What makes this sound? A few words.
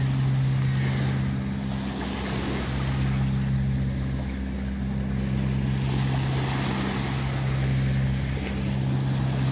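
ocean waves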